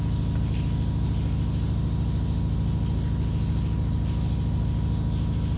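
A steady, unbroken low hum with a thin constant high tone above it.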